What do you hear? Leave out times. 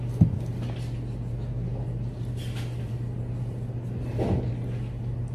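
A pen scratching on paper while writing, over a steady low hum.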